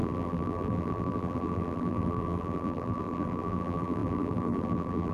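Steady noise of running industrial machinery: a constant rushing hum with a steady high-pitched whine held throughout.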